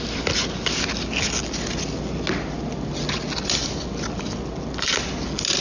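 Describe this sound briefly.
Trading cards and a foil card-pack wrapper rustling, crinkling and tearing in gloved hands, in short irregular bursts.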